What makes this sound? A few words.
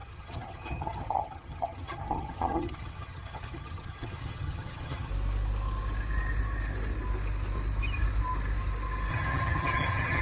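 backhoe loader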